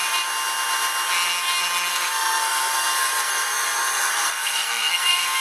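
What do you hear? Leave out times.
Handheld rotary tool running steadily at high speed, a small bit grinding into a sanded, CA-glue-coated 3D-printed plastic piece to carve detail back in. A steady whine without a break.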